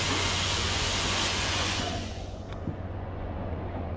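Fire hose spraying water with a loud, steady hiss that dies away about halfway through, leaving a steady low engine hum underneath and a single sharp click shortly after.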